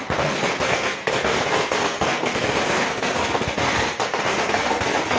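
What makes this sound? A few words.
firecrackers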